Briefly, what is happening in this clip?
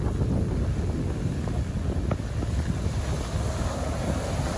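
Strong wind buffeting the microphone in a steady low rumble over high sea waves breaking and washing on the beach.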